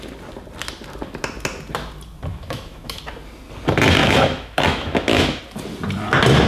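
Handling noise from a PDR reflection board being moved and set up against a car fender: a run of light taps and knocks, then three louder scraping knocks about three and a half, four and a half and six seconds in.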